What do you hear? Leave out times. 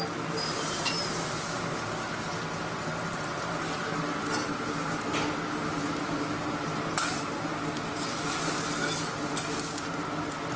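Food sizzling on a hot dosa griddle over a steady hum. A few sharp metal utensil clicks and brief high squeaks come through.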